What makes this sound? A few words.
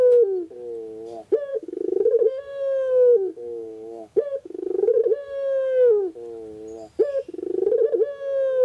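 dove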